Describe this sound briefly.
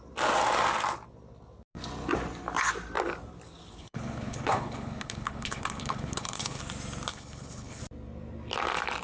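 A string of separate crushing sounds as a car tyre rolls over one object after another, including an aerosol deodorant can, a pile of meringue cookies and cucumbers. Each is heard as cracks, crunches and crackles, with short pauses in between.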